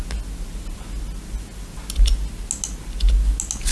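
Computer keyboard being typed on: a few scattered keystrokes with pauses between them, over a low steady hum.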